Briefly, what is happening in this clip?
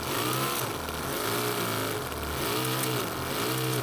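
Toyan FS-V800 miniature four-stroke glow-plug V8 model engine running.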